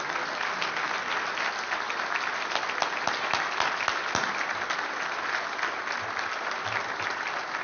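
Audience applauding steadily, with a few sharper, louder individual claps standing out from about three seconds in and again near the end.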